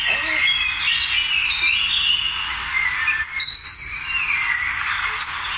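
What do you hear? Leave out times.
Birds chirping and singing, many short high calls and whistles overlapping throughout, over a steady hiss.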